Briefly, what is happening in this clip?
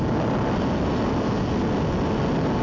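Suzuki GSX-R600's inline-four engine running hard at motorway speed under heavy wind rush.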